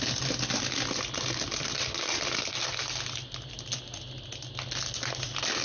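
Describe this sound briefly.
Thin clear plastic bag crinkling as a portable hard drive is unwrapped and slid out of it.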